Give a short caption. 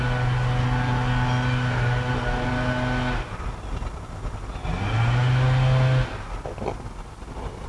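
Cordless drill driving screws down through a deck top rail into the beam below.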